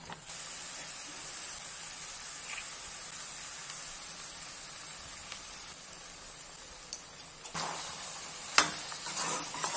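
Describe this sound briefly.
Masala-coated chicken pieces sizzling in oil in a kadai, with a steel spatula scraping and knocking against the pan as they are stirred.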